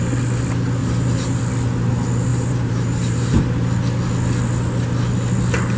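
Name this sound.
insect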